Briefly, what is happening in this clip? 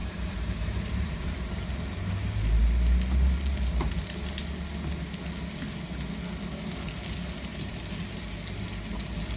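Sfenj dough ring sizzling in a shallow layer of hot oil in a small frying pan, the first fry that makes the dough puff.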